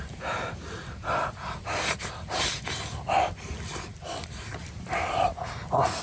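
A person eating a miso katsu rice bowl with chopsticks, close to the microphone: a string of short chewing, biting and breathing sounds at mouth level, roughly one or two a second.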